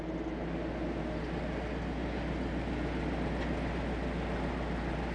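Steady car noise heard from inside a car's cabin: an engine running evenly under a low hum, with no sudden events.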